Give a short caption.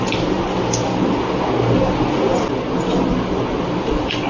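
Steady whirr of a running electric fan, with scattered short wet clicks of chewing and lip and finger smacks from people eating chicken and rice by hand.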